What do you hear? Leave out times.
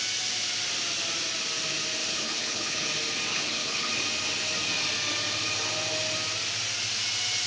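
Process-plant equipment running: a steady loud hiss with a whine over it that wavers slowly up and down in pitch, over a low hum.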